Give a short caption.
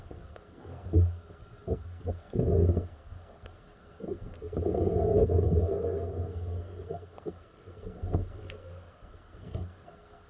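Muffled thumps and knocks.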